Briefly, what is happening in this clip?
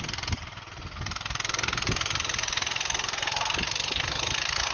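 Coleman BT200X minibike's small single-cylinder engine running as it is ridden through snow.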